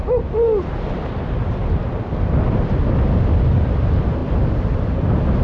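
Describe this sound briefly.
Ocean surf washing on the shore with wind buffeting the microphone, a steady loud rush and low rumble.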